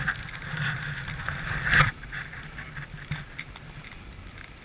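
Dog sled sliding over snow: a steady hiss and scrape of the runners, swelling briefly about two seconds in.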